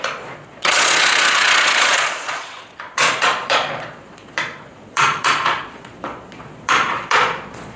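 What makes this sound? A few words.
impact wrench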